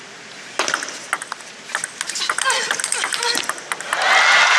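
Table tennis rally: the ball clicks in a quick, irregular run of sharp taps off bats and table. Then crowd applause swells as the point ends.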